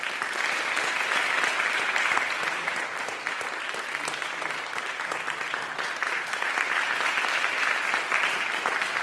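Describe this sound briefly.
Audience applauding.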